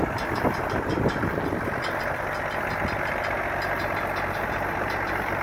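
1989 Dodge Ram D250's 5.9-litre Cummins 12-valve turbo-diesel inline-six idling steadily, with a regular light tick about six times a second.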